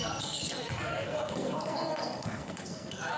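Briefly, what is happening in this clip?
Basketball game in a gymnasium: the ball bouncing on the hardwood floor, with short high squeaks of sneakers on the court, all ringing in a large hall.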